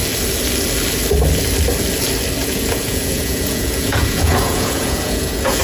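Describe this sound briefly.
Marinated chicken pieces sizzling faintly on an electric contact grill, with a few light taps of the basting brush against the plates.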